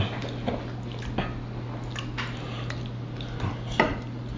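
Close-up eating sounds: soft wet squishing of pig feet handled in gloved hands and chewing, with scattered light clicks of a fork against a glass bowl. The sharpest click comes about four seconds in, over a steady low hum.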